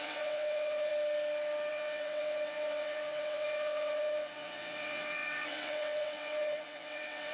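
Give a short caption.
CNC router spindle running with a steady whine over a hiss of cutting as its small carving bit routs a floral relief into a wooden door-frame board. The level wavers as the bit works along the pattern.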